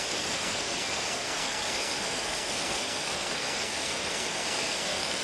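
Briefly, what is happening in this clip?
Muddy floodwater pouring off a rock cliff as a temporary waterfall: a loud, steady, deep rush.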